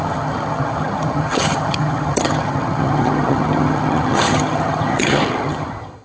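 A pitched baseball smacking into the catcher's leather mitt about five seconds in, the loudest sound, after two lighter smacks a couple of seconds in. A steady outdoor background runs under it and fades out to silence near the end.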